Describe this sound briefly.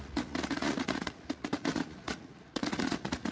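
Daytime aerial fireworks: rapid volleys of shell bursts and sharp bangs packed closely together.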